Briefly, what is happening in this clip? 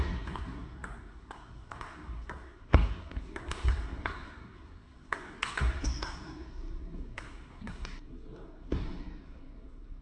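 Table tennis ball clicking sharply off rackets and table in rallies, echoing in a large hall, with a few heavy thuds and voices in between.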